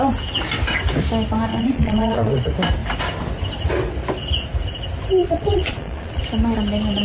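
Crickets chirping steadily in the background, with quiet voices from the people at the table and a few sharp clicks of spoons on plates.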